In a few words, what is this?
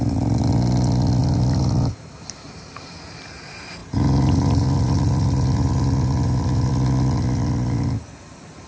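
dog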